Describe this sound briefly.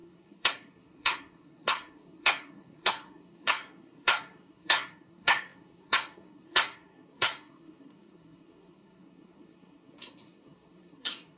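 Hand hammer driving a tapered steel drift through a hole in a red-hot bar on the anvil.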